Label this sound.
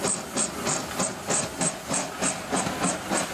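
steam locomotive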